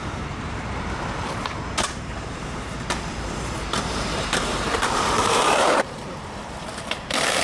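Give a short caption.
Skateboard wheels rolling on rough concrete, a steady rumble, broken by sharp clacks of the board popping and landing.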